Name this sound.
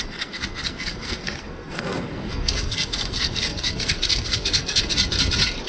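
sand scoop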